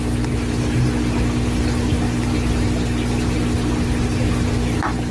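Aquarium running: a steady pump hum with water bubbling in the tank. Two short clicks near the end.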